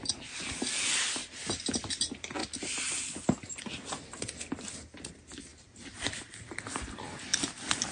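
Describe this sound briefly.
Leather handbag strap with a metal buckle being handled and attached to the bag: faint rustling with scattered light clicks.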